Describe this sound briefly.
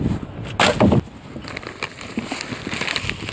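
Footsteps across grass with handling rumble.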